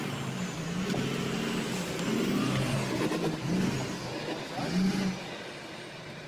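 Off-road pickup truck's engine revving hard under load as it claws up a dirt bank, its pitch rising and falling over and over.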